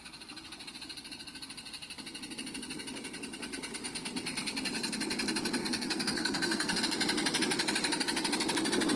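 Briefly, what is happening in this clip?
A 16mm-scale Roundhouse Billy live steam locomotive and its train running on garden railway track: a fast, even chuffing and clatter of small wheels that grows louder as the train comes close.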